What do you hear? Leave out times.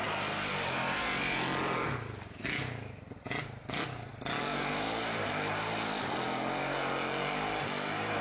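Quad (ATV) engine revving hard and held on the throttle while spinning doughnuts, its pitch wavering up and down.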